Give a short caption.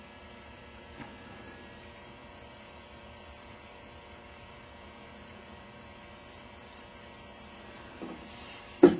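Low steady electrical hum over faint room noise, with a few faint ticks.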